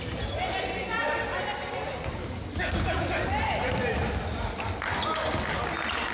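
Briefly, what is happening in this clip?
Basketball being dribbled and bounced on an indoor court, a run of sharp knocks echoing in a large hall, with players and spectators calling out.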